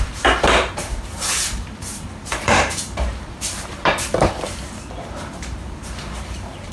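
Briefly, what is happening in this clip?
A small ball hitting a mini over-the-door basketball hoop and the door behind it, and bouncing on the floor: irregular clusters of sharp knocks and thumps with short pauses between them.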